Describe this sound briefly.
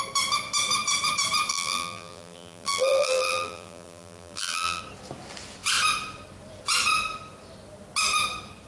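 Squeaky toy squeezed over and over, giving short high squeaks of steady pitch.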